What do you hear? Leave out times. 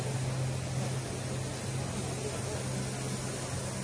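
Automatic CNC ball diamond-cutting machine running: a steady, even motor hum with no distinct knocks or changes.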